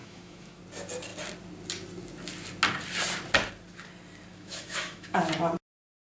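Large kitchen knife cutting and scraping through a whole raw chicken on a plastic cutting board: irregular rasping cuts, with a sharp knock a little after three seconds in. The sound cuts off abruptly near the end.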